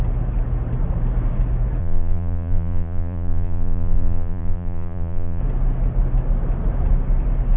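A car driving at a steady speed, heard from inside the cabin: a steady low engine and road rumble.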